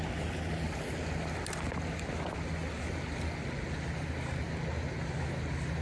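Steady rush of shallow creek water running over rocks, with a few sharp clicks about one and a half seconds in.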